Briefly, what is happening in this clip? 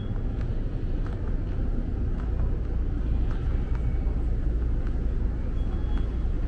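Steady low rumble of a large, near-empty shopping mall's indoor ambience, with a few faint scattered clicks and two brief faint high beeps.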